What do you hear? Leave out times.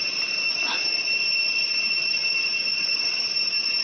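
Cicadas droning in the trees: one steady, high-pitched buzz that holds without a break, with a faint click or two.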